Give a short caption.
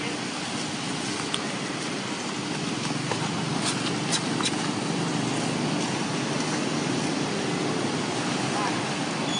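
Steady outdoor background noise with faint, distant voices of people talking and the hum of far-off traffic, plus a few light clicks later on.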